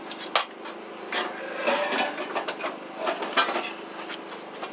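Irregular clatter of dishes and utensils being handled: a string of short knocks and clinks, some on wood.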